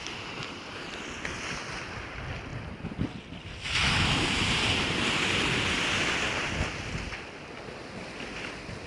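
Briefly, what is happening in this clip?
Sea waves breaking and washing on the shore, with wind buffeting the microphone.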